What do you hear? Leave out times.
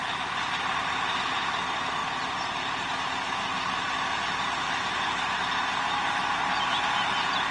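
Narrow-gauge diesel locomotive's engine running steadily, slowly growing louder as it hauls a train of hopper wagons toward the listener at low speed.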